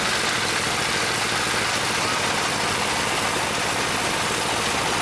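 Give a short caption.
Engine running steadily at an even pitch.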